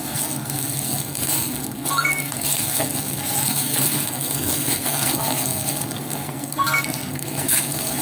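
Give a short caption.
Black plastic parcel wrapping crinkling and rustling as the package is handled and turned over in the hands.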